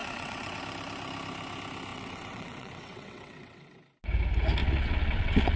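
Tractor engine running, fading away over about four seconds into a brief silence. Then a tractor engine idling with an even low chugging comes in suddenly and louder.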